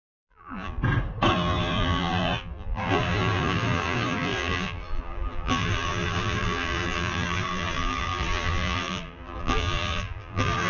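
Pneumatic impact wrench running in several loud bursts with short breaks, driving the lug nuts of a front wheel as it is fitted back on.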